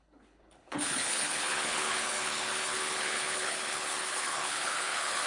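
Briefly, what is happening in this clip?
Electric power drill running at steady speed, with a steady motor whine under the drilling noise.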